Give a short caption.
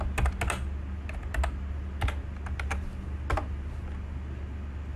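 Typing on a computer keyboard: a quick run of keystrokes.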